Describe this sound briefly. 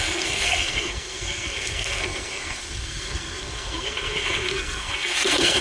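Traxxas TRX-4 scale RC crawlers' electric motors and gears whining as they creep over rock, the pitch wavering with the throttle, with a few sharp knocks of the trucks against the stone.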